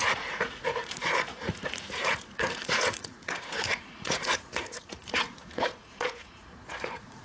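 A silicone spatula mashing a peeled banana into egg white in a plastic bowl, with short squashing and scraping strokes against the bowl about twice a second.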